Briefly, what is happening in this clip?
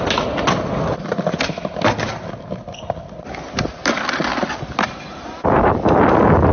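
Skateboard sounds: wheels rolling on hard ground, broken by several sharp board clacks from pops and landings.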